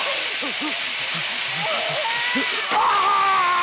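Horror film soundtrack: a steady hiss with wavering, voice-like moans underneath, then about three seconds in a louder held tone with overtones comes in.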